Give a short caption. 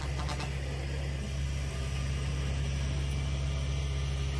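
Heavy diesel engine of earthmoving machinery running at a steady speed, a deep even drone.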